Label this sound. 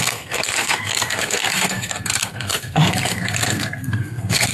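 plastic bag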